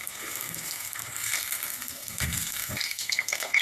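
Fish pieces frying in hot oil in a saucepan: a steady sizzle with scattered crackles that grow sharper and more frequent near the end.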